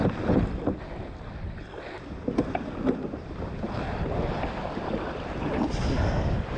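Wind buffeting the microphone over small waves lapping at a pebbly sand shoreline, with scattered short knocks and clicks.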